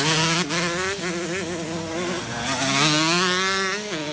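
Motocross dirt bike engine revving hard under acceleration, its pitch wavering. The pitch climbs steadily about three seconds in, then drops sharply near four seconds.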